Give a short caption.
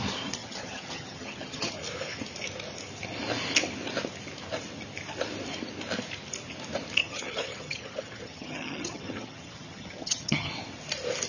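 A person biting and chewing barbecue eaten by hand: faint mouth sounds with many short, scattered clicks and crunches.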